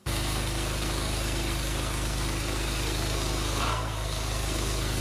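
Honda GX390 single-cylinder engine running steadily at working speed on a gas pressure washer, with the hiss of the high-pressure water jet spraying against a vehicle. It cuts in sharply about a quarter second in.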